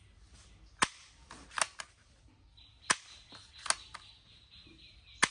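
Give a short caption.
Plastic toy revolver clicking as its trigger and hammer are worked.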